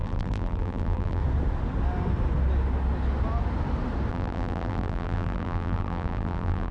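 Street traffic noise: a steady low rumble of road traffic, with a few faint voices of people nearby.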